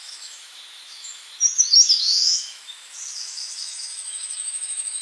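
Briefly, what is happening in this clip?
Birds singing.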